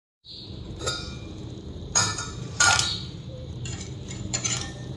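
Metal kitchenware clinking lightly against a steel saucepan several times, over a low steady hum. The sound drops out briefly just after the start.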